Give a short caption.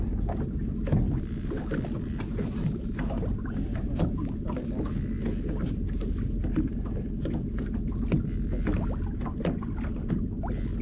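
Small fishing boat's outboard motor running steadily at trolling speed, with water washing along the hull and scattered knocks and clicks from gear being handled aboard.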